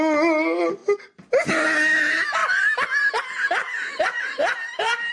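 Hearty human laughter: a drawn-out, wavering laugh, a brief pause about a second in, then a quick run of repeated laughs, about three a second.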